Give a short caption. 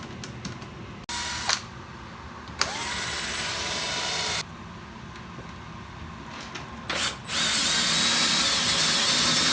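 Power drill running in three bursts.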